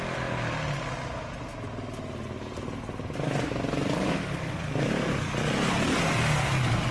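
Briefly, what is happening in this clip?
Honda CRF450 dirt bike's 450 cc four-stroke single being ridden hard, the revs rising and falling over and over as the rider accelerates and backs off.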